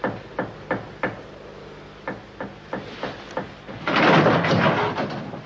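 A string of light knocks on wood, a few a second, broken about four seconds in by a louder scraping rush, as of a wooden door or boards being moved.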